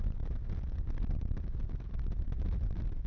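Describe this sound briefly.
Wind buffeting the microphone of a camera mounted on the outside of a moving Subaru Impreza WRX STI, mixed with tyre and road noise: a loud, steady low rumble.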